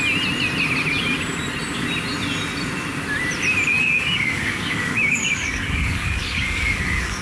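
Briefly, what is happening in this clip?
Songbirds chirping and trilling.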